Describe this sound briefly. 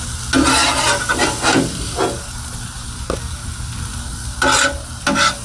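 Onions and mushrooms sizzling steadily on a flat-top griddle.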